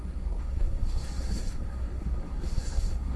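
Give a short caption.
Wind rumbling on the microphone.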